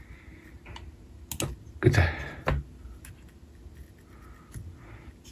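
A handful of separate sharp clicks from a laptop's keys as a login ID is entered, the loudest about two seconds in.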